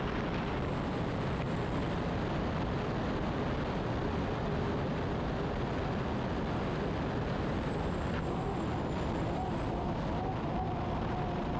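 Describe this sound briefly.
Unlimited hydroplane's Lycoming T55 turbine engine running under way, a steady high whine over heavy rushing wind and water noise, heard from onboard the boat.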